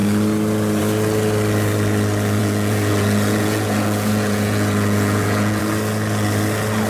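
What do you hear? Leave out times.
Longtail boat's engine running steadily at cruising speed, heard from aboard the boat, its pitch holding nearly constant with slight wavers.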